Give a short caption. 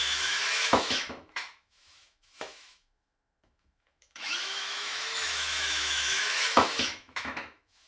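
Wooden board knocked into place.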